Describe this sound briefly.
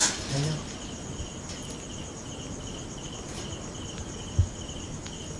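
Crickets chirping in a steady, pulsing trill, with a few scattered knocks and rattles.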